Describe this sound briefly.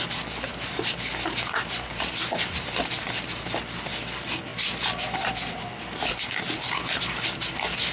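Paper Philippine 20-peso banknotes being sorted by hand, rustling and crinkling with many small crisp flicks as notes are fingered through the bunch.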